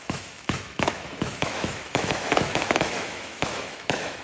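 Aerial fireworks going off overhead: a sharp bang at the start, then a run of irregular cracks and pops over about four seconds that thin out and fade near the end.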